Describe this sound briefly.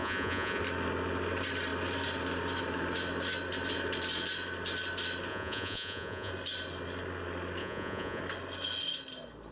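Massey Ferguson 6480 tractor's six-cylinder diesel running steadily under load while pulling a subsoiler through dry ground.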